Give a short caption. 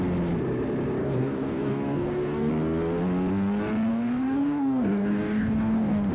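Small 50cc two-stroke motorcycle engine heard on board while riding, its pitch rising and falling with the throttle.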